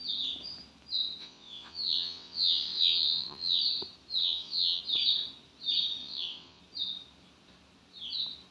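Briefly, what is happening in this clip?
Chicken chicks peeping.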